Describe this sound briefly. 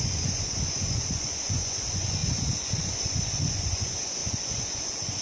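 A steady, high-pitched insect chorus of crickets or cicadas drones without a break.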